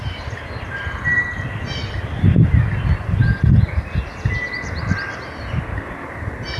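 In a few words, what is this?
bird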